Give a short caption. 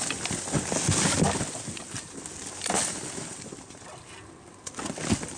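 A hand tool digging into soil.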